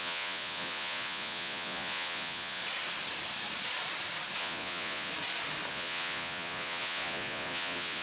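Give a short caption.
Steam locomotives letting off steam: a steady, loud hiss of escaping steam with no clear exhaust beats.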